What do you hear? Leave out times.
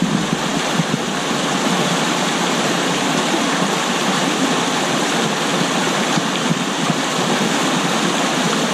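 Small stream rushing and splashing over mossy rocks in a short white-water cascade: a steady rush of flowing water.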